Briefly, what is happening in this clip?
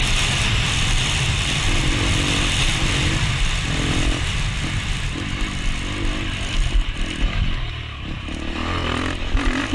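Enduro dirt bike engine revving hard, its pitch climbing and dropping again and again with the throttle and gear changes, heard close up from a camera on the bike. Short knocks and rattles from the bike bouncing over the rough dirt track run through it.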